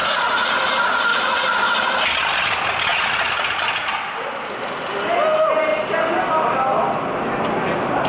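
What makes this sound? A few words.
car engine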